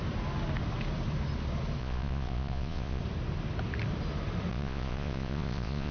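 Steady low rumble of street traffic, with a few faint light clicks.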